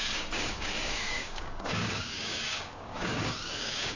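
A large cardboard motorcycle shipping crate being handled and pulled open by hand: cardboard scraping and rubbing with squeaky streaks, and two dull thumps about two and three seconds in.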